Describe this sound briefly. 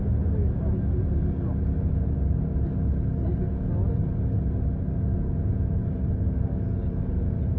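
A vehicle's engine running at a steady note over low road rumble while driving.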